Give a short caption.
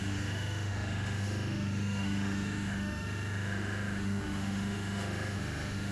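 Firefighting pump engine running steadily at one constant pitch while it feeds a hose jet onto the fire, with people's voices in the background.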